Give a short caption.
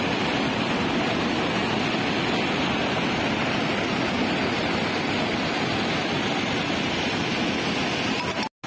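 Muddy flash-flood torrent rushing down a river channel.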